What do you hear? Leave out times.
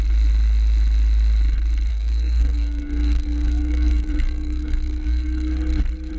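35 hp Evinrude outboard motor running at speed, its tone wavering up and down, under a heavy low rumble of wind on the microphone. Now and then there are sharp knocks as the hull meets the chop.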